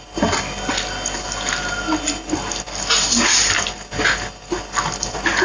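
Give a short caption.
Chicken pieces being mixed by hand in a thick yogurt-and-spice marinade in a steel bowl: irregular wet squelching and slapping, with now and then a sharp knock of meat or fingers against the bowl.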